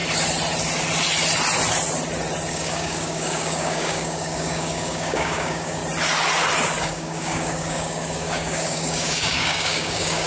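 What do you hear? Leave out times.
Single-side tarpaulin welding machine running with a steady hum and hiss from its blower.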